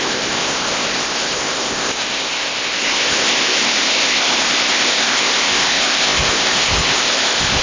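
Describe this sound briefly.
Waterfall cascading down a rock face: a steady rushing hiss of falling water.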